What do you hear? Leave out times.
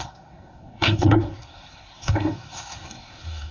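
Hands handling a plastic bottle and its cap: a run of sharp plastic clicks and taps in several short clusters, with some rustling.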